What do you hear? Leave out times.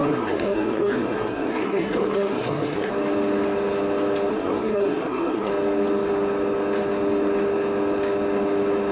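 Planetary stand mixer running steadily at low speed, a constant motor hum, as its flat beater blends milk into muffin batter.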